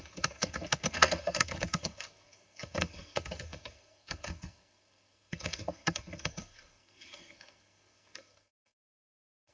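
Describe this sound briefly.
Fast typing on a computer keyboard.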